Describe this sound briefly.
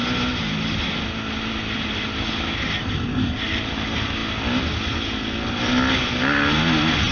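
Dirt bike engine heard from on board while riding a grassy trail, its pitch rising and falling as the throttle is worked.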